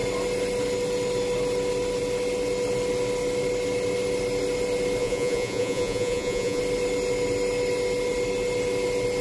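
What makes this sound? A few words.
helicopter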